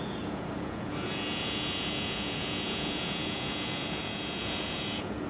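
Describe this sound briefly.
Lapidary grinding wheel running while a stone on a dop stick is ground against it.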